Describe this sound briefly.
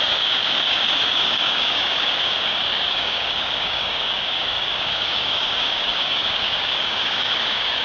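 Floodwater of the swollen Biała river rushing past as a steady, unbroken hiss.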